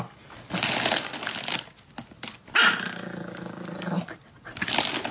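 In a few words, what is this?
dog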